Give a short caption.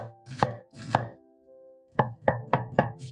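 Large kitchen knife finely shredding a head of cabbage on a wooden cutting board.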